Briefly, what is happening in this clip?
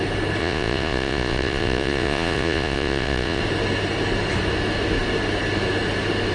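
Steady machine hum in a robotic welding cell: an even low drone with faint steady high tones above it, no welding arc.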